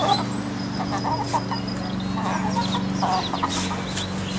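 Black Star hens clucking softly in short bursts over a steady low hum.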